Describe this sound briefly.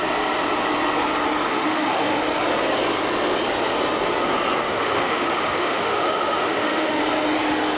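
Handheld hair dryer blowing steadily: a loud airy rush with a steady whine.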